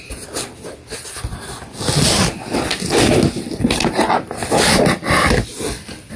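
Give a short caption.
Paper packaging rustling and crinkling as items are handled and unwrapped in a cardboard box, in irregular spells.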